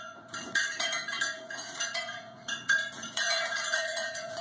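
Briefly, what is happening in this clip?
Puppies eating kibble from stainless steel bowls: a busy run of metallic clinks and rattles, with a bowl ringing briefly now and then.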